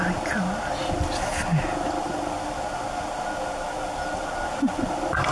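Hushed whispering voices over a steady background hiss, with a few short clicks and knocks near the end.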